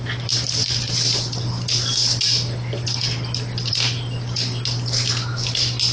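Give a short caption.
Two small dogs playing on a hardwood floor, their claws clicking and scrabbling in quick irregular bursts, over a steady low hum.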